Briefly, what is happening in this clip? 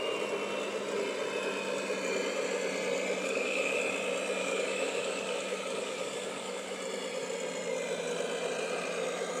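Electric gear motors of a large remote-control Volvo A45G model dump truck whining steadily.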